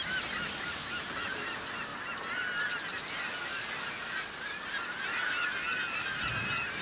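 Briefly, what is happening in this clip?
A flock of gulls calling continuously over surf.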